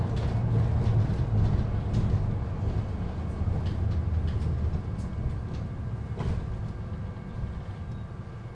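Volvo hybrid city bus heard from inside the cabin at the front while it drives: a steady low rumble with road noise, faint steady whining tones and a few small rattles. It grows quieter over the last few seconds.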